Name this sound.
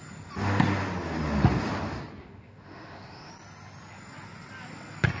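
volleyball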